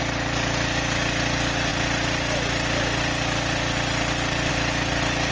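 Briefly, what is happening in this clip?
Small engine-driven water pump running steadily, a continuous even hum with no change in speed, as it pumps water out.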